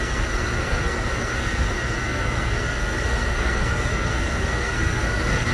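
Small DC-motor mini water pump running steadily, with a constant whine over a low rumble, pumping liquid out through a toy fuel nozzle.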